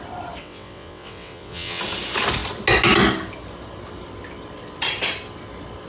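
Kitchen utensils and containers being handled: about a second of rustling, then a quick run of sharp, ringing clinks, and two more clinks about two seconds later.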